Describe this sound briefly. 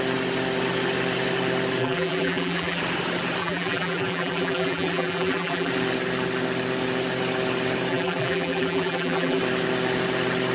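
Quicksilver ultralight's engine and pusher propeller running steadily in flight, with a rush of wind past the open seat.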